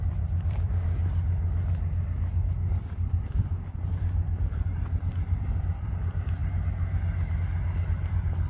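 Wind buffeting the microphone: a steady low rumble that flickers rapidly in loudness.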